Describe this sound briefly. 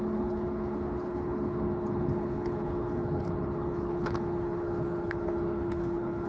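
Broadmoor escape-warning siren on its tower, being tested and sounding a steady, unwavering tone with its overtones.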